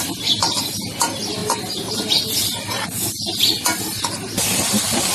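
Metal spoon stirring potato wedges in an aluminium wok, with sharp clinks and scrapes of the spoon against the pan. Near the end it gives way to a steady hiss of the spiced potatoes cooking in the pan.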